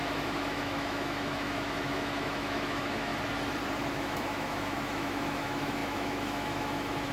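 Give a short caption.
Steady machine hum with an even hiss, one low tone held constant and no change in level.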